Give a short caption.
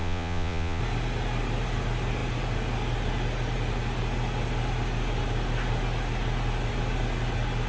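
Steady low hum with an even hiss over it, unchanging throughout, like a fan, appliance or distant traffic; no bird calls stand out.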